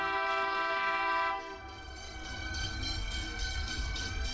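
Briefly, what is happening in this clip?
Freight wagons carrying tank containers rushing and clattering past on the rails.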